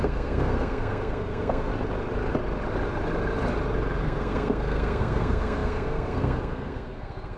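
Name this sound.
motorcycle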